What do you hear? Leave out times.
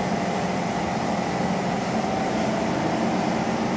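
SMRT C151 metro train standing at an underground platform, with a steady hum from its running equipment.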